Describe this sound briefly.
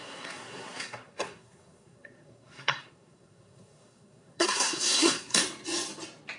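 Wall oven opened and a hot baking stone of potato chips slid out.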